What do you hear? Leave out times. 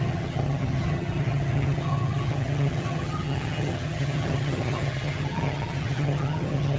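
Boat engine running steadily under way, a loud, even, low drone.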